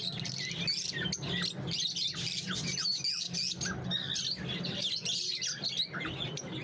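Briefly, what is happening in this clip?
A caged flock of lovebirds chattering: many shrill chirps and squawks overlapping without a break. A steady low hum runs underneath.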